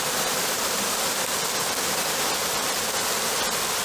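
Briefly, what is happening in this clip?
Steady buzzing of a mass of honey bees from an opened hive.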